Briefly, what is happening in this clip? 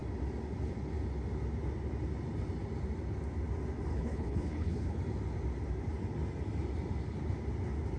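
Loaded stone hopper cars of a long freight train rolling past, a steady loud rumble of steel wheels on rail, with a faint steady high whine above it.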